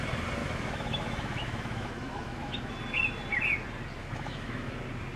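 Birds chirping: a few short high notes, then a cluster of quick chirps about three to three and a half seconds in, over a steady low background rumble.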